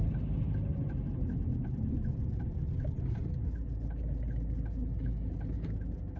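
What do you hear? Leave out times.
A car driving, heard from inside: a steady low rumble of engine and road noise, with the engine's pitch rising and falling gently now and then.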